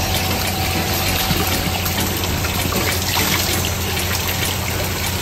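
Water from a natural spring trickling steadily.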